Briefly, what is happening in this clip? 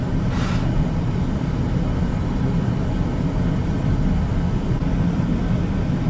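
Steady low rumble of a car's engine and tyres on the road, heard from inside the moving car's cabin, with a few brief clicks.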